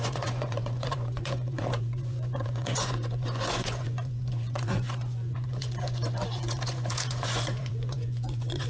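Cardboard trading-card hobby box being torn open by hand: tearing and crinkling of the card stock with scattered sharp snaps, the loudest about a third of the way in.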